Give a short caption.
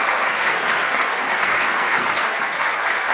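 Conference audience applauding steadily: many people clapping at once, loud and sustained.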